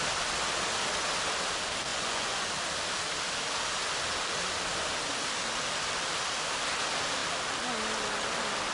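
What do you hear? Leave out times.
Water fountain jets spraying and splashing down into the basin: a steady, even rush of falling water.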